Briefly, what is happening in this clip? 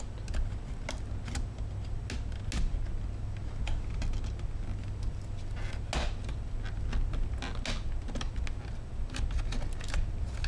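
Plastic bottom cover of an Asus Eee T91 netbook being pried off with a small flathead screwdriver: irregular sharp clicks and snaps as the case clips let go one by one, over a steady low hum.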